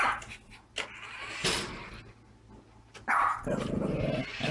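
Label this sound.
dog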